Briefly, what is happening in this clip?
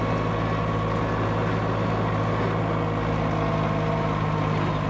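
Lawn mower engine running steadily at a constant speed, loud and close.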